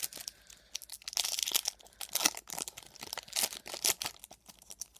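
Clear plastic wrapper of a trading-card hanger pack crinkling in irregular bursts as the opened pack is handled and tipped to get the cards out.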